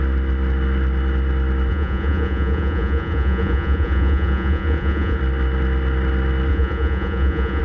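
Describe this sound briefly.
Outboard motor of a small aluminium boat running at steady cruising speed, one even engine note that holds constant throughout.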